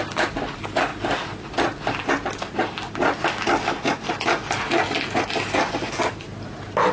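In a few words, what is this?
scissors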